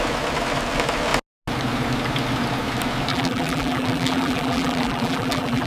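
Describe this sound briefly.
Steady rain ambience: rain falling on windows as an even, continuous wash.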